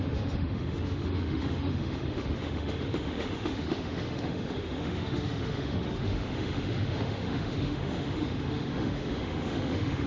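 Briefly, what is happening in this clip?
Freight train cars rolling past at speed, a steady, unbroken noise of steel wheels running on rail.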